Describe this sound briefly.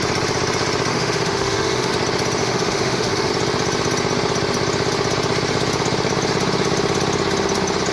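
Engine-driven 350-litre pan concrete mixer running steadily, its engine giving a constant chugging drone while the paddles turn through the sand-cement mix.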